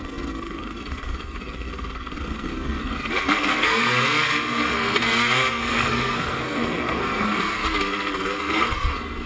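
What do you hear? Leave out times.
Enduro dirt bike's engine heard from on board as it rides a rough trail, its pitch rising and falling as the rider works the throttle through the gears, with wind rumble on the microphone.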